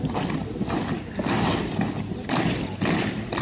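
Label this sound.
footsteps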